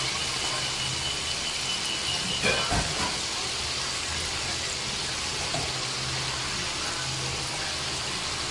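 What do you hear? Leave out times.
Oil sizzling steadily in a frying pan.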